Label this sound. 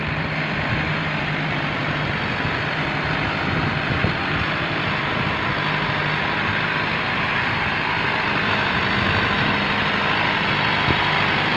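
tractor engine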